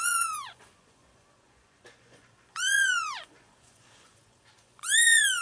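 Young kitten meowing three times, a few seconds apart. Each is a short, high call that rises and then falls in pitch.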